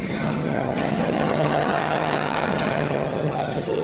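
Indistinct chatter of many people echoing in a large hall, growing louder around the middle.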